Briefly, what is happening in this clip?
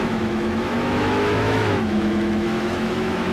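A car engine revving hard: three quick throttle blips.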